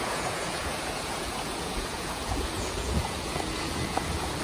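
Shallow rocky creek running full after heavy rain: a steady rush of water over the rocks.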